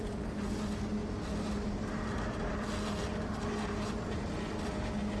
berlin, hermannplatz: warenhaus, defekte rolltreppe - the city, the country & me: grinding noise of moving staircase and children entering karstadt department store
the city, the country & me: june 3, 2008
5 June 2008, ~11:00